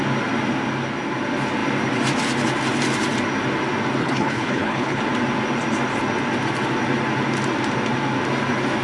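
Steady machine-like hum and hiss, with a few short scrapes and rustles of a spatula on baking paper and foil about two to three seconds in and again near the end.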